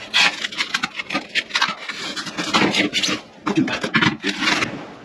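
Packaging being unwrapped: white wrapping and a cardboard box rustling, crinkling and scraping in quick irregular bursts, with a louder burst near the end.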